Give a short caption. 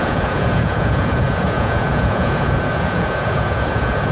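Claas Lexion 570+ combine harvester at work: engine and threshing machinery running steadily, with a high thin whine over the rumble.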